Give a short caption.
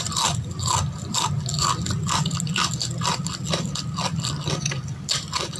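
Close-up chewing of uncooked basmati rice grains.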